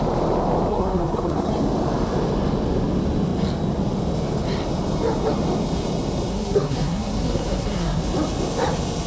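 Diesel engine of a modernized 2TE10M mainline locomotive, refitted with a Belgian diesel-generator set, running steadily as the locomotive moves slowly forward. The sound is a loud, even, low-pitched noise with a few faint short sounds over it.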